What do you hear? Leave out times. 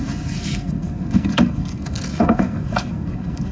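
A cardboard box being handled and rummaged on a wooden table, giving a handful of short knocks and bumps over a steady low room hum.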